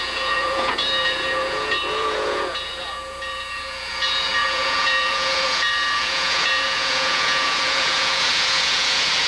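Southern Pacific 786, a 2-8-2 Mikado steam locomotive, hissing steam with a steady whistling tone that drops out briefly several times. The hiss grows louder from about four seconds in.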